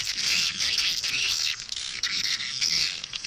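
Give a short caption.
Swiftlet lure call: a dense, unbroken chatter of many swiftlets' high chirps and twitters. This is the 'outside' call played at a swiftlet house to draw swiftlets in.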